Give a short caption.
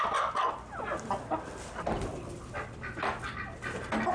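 Chickens squawking and clucking in alarm as they are caught and picked up by hand, over rustling in straw bedding and a few thumps.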